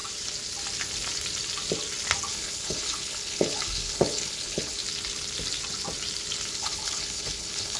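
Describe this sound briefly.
Chicken breast frying in melted butter in a pan: a steady sizzle with sharp spattering pops.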